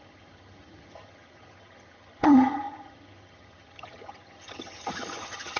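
A single sharp knock about two and a half seconds in, then from near the end the splashing of a hooked trout thrashing at the water's surface.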